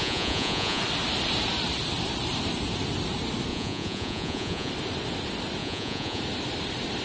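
Steady wash of sea surf on the shore, with wind rumbling on the microphone.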